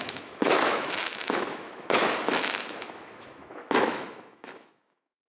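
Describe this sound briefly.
New Year fireworks bursting in the sky.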